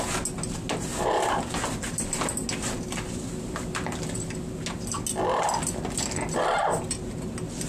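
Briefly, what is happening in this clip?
A blue-fronted Amazon parrot bathing in a water bowl: seven short whooshing bursts of wing flapping and feather shaking.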